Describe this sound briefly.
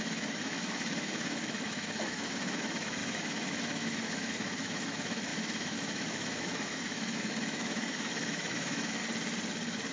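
Small boat's outboard motor running steadily.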